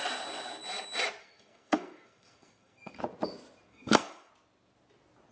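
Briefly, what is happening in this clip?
A run of separate knocks and thunks from handling a plywood workshop cabinet and its fittings.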